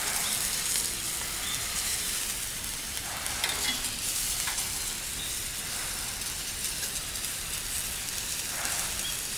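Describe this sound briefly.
Skewered sausage sizzling over glowing charcoal embers, a steady hiss with a few faint crackles.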